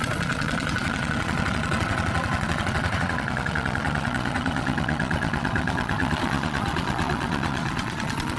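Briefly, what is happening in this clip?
Single-cylinder diesel engines of two-wheel walking tractors running hard under load, hauling trailers of rice sacks through a harvested paddy field, with a fast, even firing beat.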